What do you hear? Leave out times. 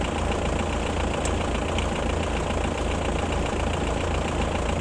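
Electric level-crossing warning bell (AŽD ZV-01) ringing continuously in rapid, evenly spaced strikes while the crossing is closed.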